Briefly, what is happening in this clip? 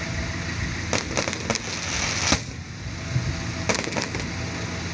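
Fireworks display: aerial shells bursting over a continuous rumble.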